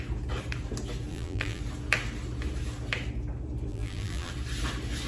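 Spatula stirring egg whites into a flour mixture in a mixing bowl: faint scraping and light irregular taps against the bowl, over a low steady hum.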